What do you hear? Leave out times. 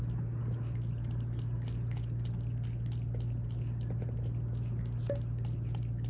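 A domestic tabby cat lapping water from a ceramic bowl in quick, repeated laps, over a steady low hum.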